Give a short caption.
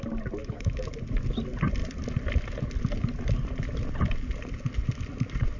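Water sloshing and gurgling against a waterproof camera housing as it moves underwater and at the surface, with many small knocks and pops.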